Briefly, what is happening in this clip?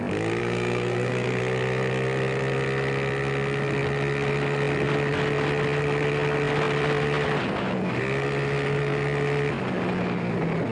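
Yamaha Mio scooter's single-cylinder four-stroke engine, freshly rebuilt with a 58.5 mm bore-up cylinder, running while the scooter is ridden. Its note rises and falls several times as the throttle is opened and eased.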